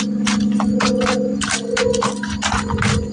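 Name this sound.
fish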